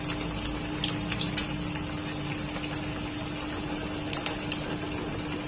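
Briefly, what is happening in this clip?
Tempeh deep-frying in hot oil in a wok, sizzling steadily, with a few sharp clicks of a metal skimmer.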